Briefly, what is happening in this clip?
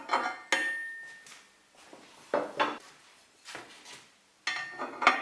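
Metal barbecue cook plate and its hinged metal holder clanking, scraping and clinking as the holder's arms are swung and fitted to the plate, in several bursts.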